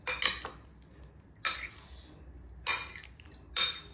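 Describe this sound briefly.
A metal spoon clinking against a white bowl while mixing potato pieces in a sticky sauce.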